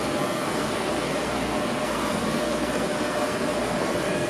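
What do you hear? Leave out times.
City street traffic: cars, an SUV and vans driving past through an intersection, a steady wash of road noise with a constant hum underneath.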